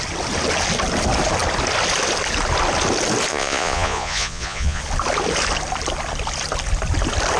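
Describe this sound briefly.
Water splashing and gurgling as a Wilderness Systems kayak is paddled: irregular paddle strokes and water running along the hull, over a low steady rumble.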